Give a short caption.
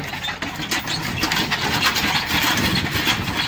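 Loaded log truck working up a rutted dirt track.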